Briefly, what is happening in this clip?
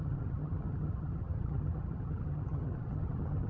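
A car driving at steady speed, heard from inside the moving vehicle: a loud, steady low rumble of engine and tyres on the road.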